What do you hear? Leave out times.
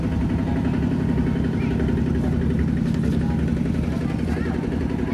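Konica Minolta production printer running steadily at speed, feeding heavy 300 gsm card through and stacking printed sheets in its output tray. A voice is heard briefly over it late on.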